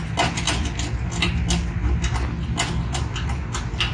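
Irregular sharp clicks and taps, about ten in four seconds, of hand tools and small metal parts being handled during small-engine reassembly.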